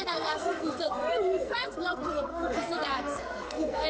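Schoolchildren chattering and laughing, many voices talking over one another.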